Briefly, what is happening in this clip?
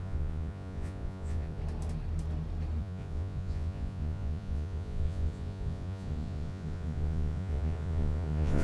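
Gondola cabin riding the haul rope, a steady low rumble and hum.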